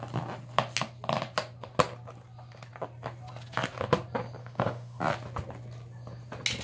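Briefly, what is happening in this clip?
Latex balloon being gripped and rubbed by a capuchin monkey's hands: an irregular run of short rubbery squeaks and crinkling rubs.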